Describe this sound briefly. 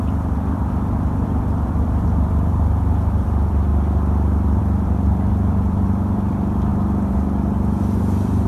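Airbus H130 (EC130) single-turbine helicopter flying past overhead: a steady low rotor and turbine drone that grows gradually louder as it approaches.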